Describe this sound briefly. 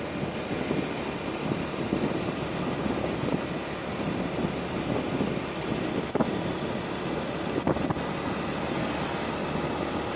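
Strong wind buffeting the microphone of a moving vehicle, over the steady running of its engine and tyres on the road.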